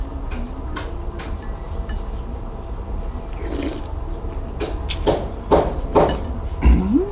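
Metal spoon clinking lightly against a ceramic bowl, then several loud slurps of soup broth from the spoon, the loudest about five to six and a half seconds in, and a short rising hum near the end.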